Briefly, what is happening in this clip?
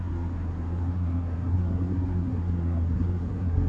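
Jet boat's inboard engine idling, a steady low hum.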